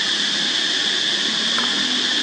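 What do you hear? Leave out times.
Steady insect chorus outdoors, a constant high-pitched drone with a hissing edge.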